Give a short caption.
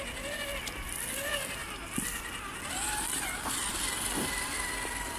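Electric motor and geartrain of a Traxxas TRX-4 RC crawler whining as it drives, the whine gliding up and down in pitch with the throttle. A few sharp clicks and snaps of the tyres on dry twigs and pine cones come through.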